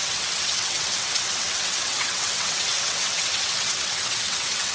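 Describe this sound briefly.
Hail and rain falling steadily on a concrete patio and its surroundings.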